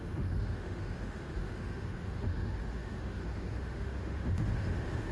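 Steady road noise inside a moving car's cabin: a low tyre and engine rumble while driving on the highway.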